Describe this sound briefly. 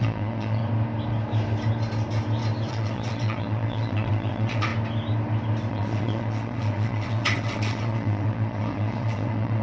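Scattered light clicks and knocks of hand work on PVC conduit, clips and a plastic switch box, over a steady low hum.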